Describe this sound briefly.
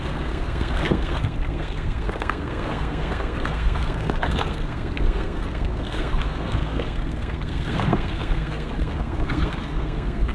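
A kayak's small motor running steadily with a low hum.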